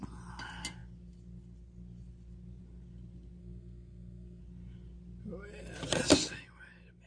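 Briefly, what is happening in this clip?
Steel gauge blocks being handled under a dial test indicator, with a few faint clicks and scrapes, over a steady low electrical hum.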